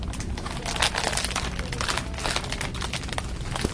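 A shiny plastic package crinkling and crackling as it is handled and carried, most densely from about a second in until halfway through.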